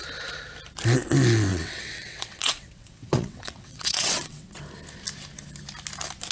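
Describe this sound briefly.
A foil trading-card pack torn open by gloved hands.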